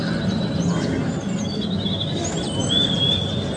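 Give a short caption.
Birds chirping and calling over steady outdoor background noise.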